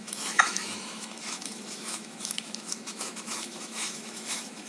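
Paper wipe rustling and scraping across skin as a gloved hand wipes off a layer of cream, with a few sharp clicks in the first second.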